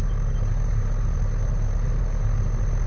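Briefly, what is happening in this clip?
Skid steer engine idling steadily with a low, even drone, with a faint high tone coming and going several times.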